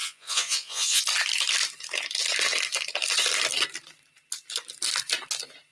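Shiny trading-card pack wrapper torn open and crinkled by hand: a run of crackling, rustling tears, then a few shorter separate rustles near the end as the cards come out.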